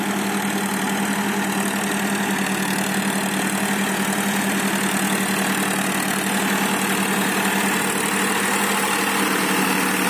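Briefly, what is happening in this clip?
Powertrac tractor's diesel engine running steadily as it pulls a rotavator through flooded paddy mud, growing gradually louder as the tractor comes close.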